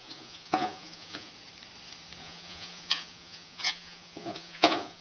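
Minced garlic sizzling in hot oil in a metal wok, with a metal spatula scraping and clacking against the wok about seven times. Chopped red onion is tipped in from a bowl about halfway through.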